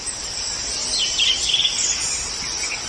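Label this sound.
birds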